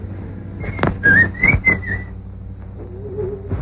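A person whistling a few quick, wavering notes about a second in, with sharp knocks alongside and a thud near the end. It comes from an old film soundtrack, with a steady low hum under it.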